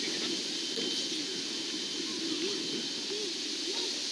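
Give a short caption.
Indistinct voices of people talking at a distance over a steady background hiss.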